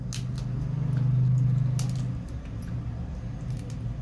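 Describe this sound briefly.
Crab shell being cracked and pulled apart by hand, with a few sharp snapping clicks.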